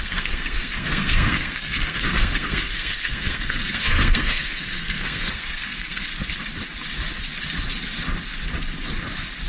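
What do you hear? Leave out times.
Mountain bike riding along a wet dirt singletrack: a steady hiss of tyres rolling.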